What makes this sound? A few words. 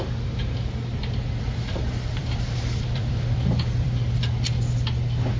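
clock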